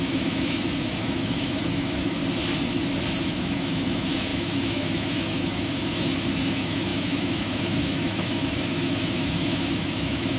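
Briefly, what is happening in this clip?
Minced beef, carrot and bean sprouts sizzling in a frying pan on a gas flame while being stirred and tossed with a spatula.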